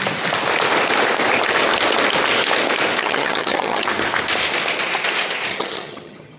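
Audience applauding, a dense patter of many hand claps that dies away near the end.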